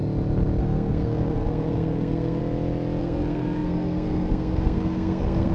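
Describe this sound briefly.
MV Agusta 600 inline-four motorcycle engine under hard acceleration on track, heard from on board.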